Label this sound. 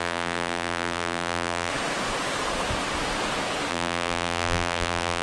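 waterfall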